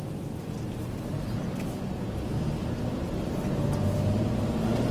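Car engine and road noise heard from inside the cabin while driving slowly. The engine note climbs a little and grows louder over the last second or so as the car picks up speed.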